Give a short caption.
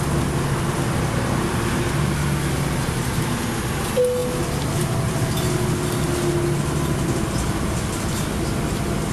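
Inside a 2010 NABI 40-SFW transit bus at highway speed: its Cummins ISL9 diesel engine running under steady cruise, with constant road and tyre noise.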